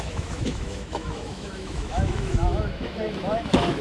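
Indistinct voices talking over low wind rumble on the microphone, with a few sharp knocks, the loudest near the end.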